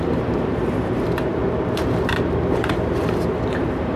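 Leaves being stripped by hand from a harvested cannabis plant: several short, sharp snaps and rustles as leaf stems break off. A steady machine hum runs underneath.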